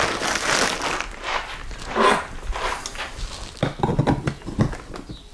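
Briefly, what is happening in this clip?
Plastic wrapping rustling and crinkling as red plastic-bagged boiler insulation jackets are stuffed around a plastic fermenting bucket in a wooden box.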